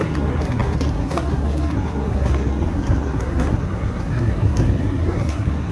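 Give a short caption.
Footsteps on paving as the person filming walks, with faint scattered ticks over a steady low rumble.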